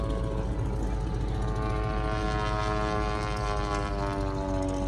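Single-engine aerobatic propeller plane flying past overhead, its engine-and-propeller drone sliding down in pitch from about two seconds in as it passes by.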